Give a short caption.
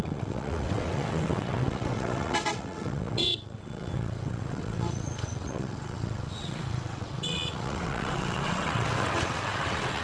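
Road traffic heard from a moving motorcycle.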